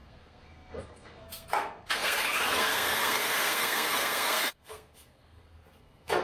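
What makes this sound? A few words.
electric drill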